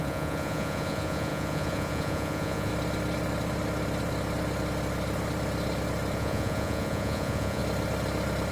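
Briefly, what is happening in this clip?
2000 Orion V (05.501) transit bus engine started from cold.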